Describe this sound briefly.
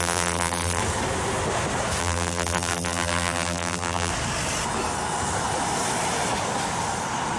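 Road traffic with a city bus driving past close by, a steady rush of engine and tyre noise with a faint wavering whine.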